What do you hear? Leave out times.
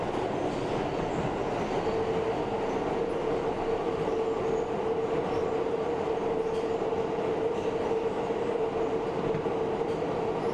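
New York City Subway train running at speed through a tunnel, heard from inside the front car: a steady rumble of wheels on rail.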